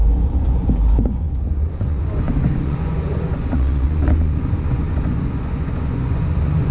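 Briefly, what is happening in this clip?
Diesel engine of an articulated DAB city bus running under way, heard from the driver's cab, its note rising and falling with the throttle.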